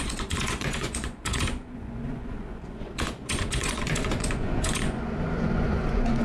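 Typing on a computer keyboard: two short bursts of quick keystrokes, the second starting about three seconds in.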